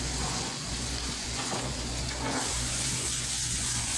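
Halved cherry tomatoes, onion and green chilli sizzling in olive oil in a stainless steel frying pan, the hiss growing a little louder about halfway through as the pan is stirred and tossed, with a few light clicks of food and pan. A steady low hum runs underneath.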